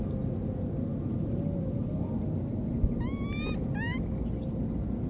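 Baby monkey giving two short rising squeals with a clear pitch, the first about three seconds in and a shorter one about a second later, over a steady low rumble.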